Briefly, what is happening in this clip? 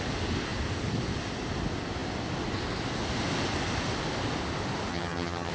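Rough sea surf breaking and washing ashore continuously, swelling in surges as waves break.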